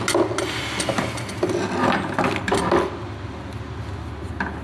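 Clicks and knocks of the plastic and metal parts of an electric wet polisher being handled and fitted together by hand, busy for the first three seconds and then fading to a low steady hum.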